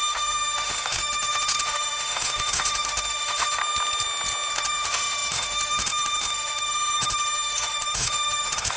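Sped-up recording of stage activity: a constant high whine under a rapid, irregular scatter of tiny clicks and squeaks.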